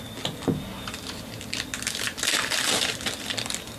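A foil trading-card pack wrapper crinkling and tearing as it is ripped open by hand. A couple of light clicks come first, then a run of crackles in the second half, loudest in the middle.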